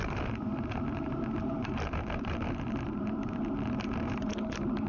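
Wind rushing over a moving ride camera's microphone, with steady road rumble, ending abruptly just before the end.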